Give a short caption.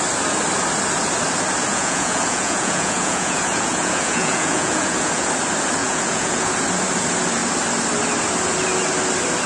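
Fast-flowing mountain stream rushing over rocks: a steady rush of white water.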